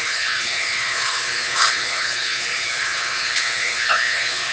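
Corded electric hair clippers giving a steady buzz as they shave hair close to the scalp, with a brief change in the sound a couple of times as the blades pass through the hair.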